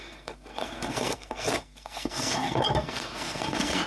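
A cardboard box being cut and opened with a large knife: irregular scraping and tearing as the blade runs through packing tape, cardboard flaps rustling and being pulled open, and a few sharp metallic clinks and knocks, the loudest nearly three seconds in.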